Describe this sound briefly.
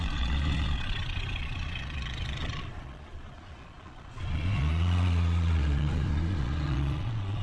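Heavy diesel engine of earthmoving machinery running under load.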